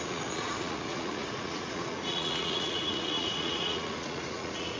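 Busy street ambience: a steady wash of traffic and crowd noise, with a high, ringing tone about two seconds in that lasts nearly two seconds.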